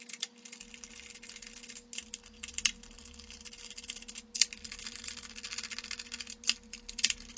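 Small precision screwdriver turning screws out of the die-cast metal underside of a model tank: faint, irregular clicks and scrapes, a few sharper than the rest, over a steady faint hum.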